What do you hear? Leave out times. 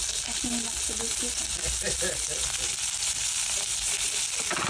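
Prawns sizzling steadily in hot oil in a small stainless steel frying pan, par-frying until half cooked. A spoon stirs and scrapes against the pan now and then.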